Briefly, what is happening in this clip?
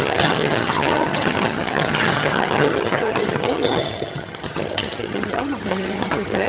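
Handball practice game on an indoor sports-hall floor: a handball bouncing and many footfalls, a few short high squeaks of players' shoes, and girls' voices calling out during play.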